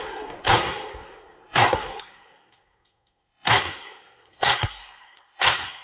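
Six pistol shots from a handgun, fired one at a time about a second apart with a two-second pause after the third, each crack followed by a short ringing tail.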